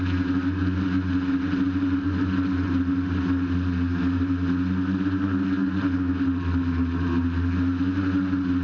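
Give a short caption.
Large hexacopter's six electric motors and propellers, driven by Castle Creations Phoenix Edge 100 ESCs, running with a steady buzz in hover.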